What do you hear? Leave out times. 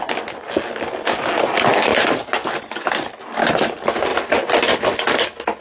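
Stiff plastic toy packaging crinkling and crackling in irregular clicks as a doll in a clear plastic tray is worked out of its pink outer shell.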